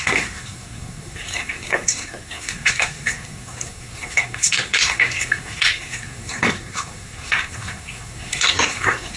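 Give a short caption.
Dog eating from a plastic slow-feeder bowl: scattered crunches and clicks as it chews the food and its teeth and muzzle knock against the plastic. The clicks come at irregular times, bunched into short spells.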